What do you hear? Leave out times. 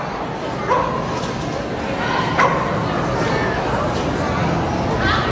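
Bearded collie barking again and again while running an agility course.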